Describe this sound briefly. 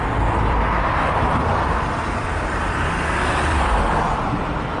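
Road traffic: several cars passing one after another, each swelling and fading, over a steady background hum of the road.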